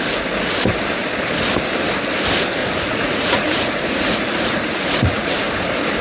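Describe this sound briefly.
Steady hiss of a flowing river, broken by about seven short, sharp knocks spread through.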